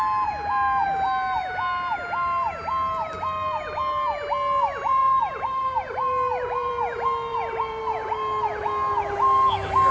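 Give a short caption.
Fire engine responding with two sirens.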